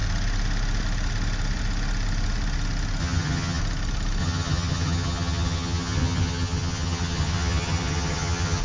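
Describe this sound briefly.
Audi Q7's 3.0-litre supercharged V6 idling steadily, heard close up from the open engine bay.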